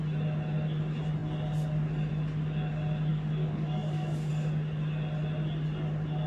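A steady low hum, unbroken and even in level, with faint higher tones coming and going over it about once a second.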